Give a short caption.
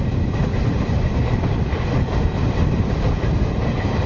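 Passenger train running along the track, heard from aboard the coach: a steady rumble of wheels on rail with irregular clacks as the wheels run over rail joints and points.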